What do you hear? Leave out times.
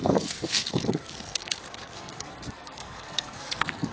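Wind gusting on the microphone in irregular bursts over a steady windy hiss.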